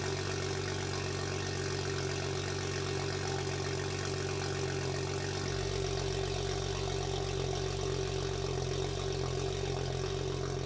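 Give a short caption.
BMW F30 335i's turbocharged N55 inline-six idling after a cold start, heard at the tailpipes with the exhaust valves open.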